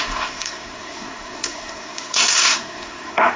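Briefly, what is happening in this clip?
Metal clicks and clinks from a Vachette Ajax 40 mm padlock and its lock picks as the picked lock comes open and is set down on a wooden table.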